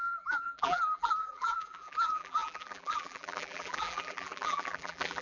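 A man imitating a struck dog yelping in pain: a long run of short, high yelps, about three a second, their pitch slowly falling until they die away about four and a half seconds in.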